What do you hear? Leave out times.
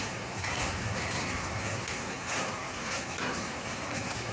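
Volcanic tephra fall on a roof.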